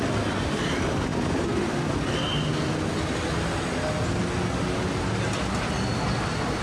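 Steady street ambience: traffic rumbling past, with people's voices in the background.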